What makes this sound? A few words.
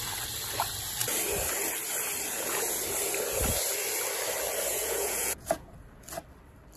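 running water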